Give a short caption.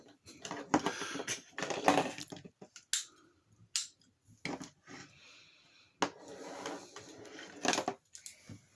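Hard plastic Megazord toy parts being handled and snapped together: irregular clicks, knocks and rattling.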